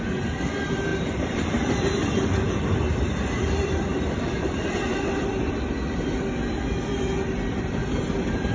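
Double-stack intermodal freight cars of a Norfolk Southern train rolling past, a steady loud rumble of steel wheels on rail, with a faint wheel squeal that comes and goes.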